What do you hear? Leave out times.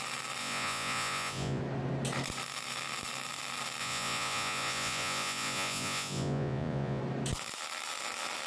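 MIG welder arc crackling and sizzling while laying finish weld beads on steel.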